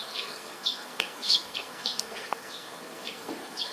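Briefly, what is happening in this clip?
Birds chirping.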